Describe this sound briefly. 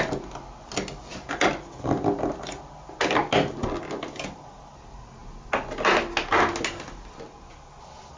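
Large plastic building blocks being handled and pressed onto a plastic baseplate: irregular clicks and knocks of plastic on plastic.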